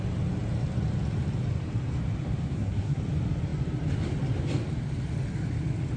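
Steady low rumble of outdoor background noise, with one sharp click about four and a half seconds in.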